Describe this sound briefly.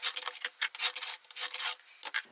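Excess cotton batting being trimmed from the edges of a quilted fabric block.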